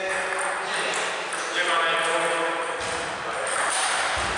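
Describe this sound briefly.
Table tennis balls clicking sharply off rubber-faced bats and the tabletop during rallies, a quick irregular run of ticks ringing in a large gym hall.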